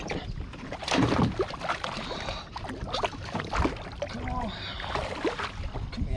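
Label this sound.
kayak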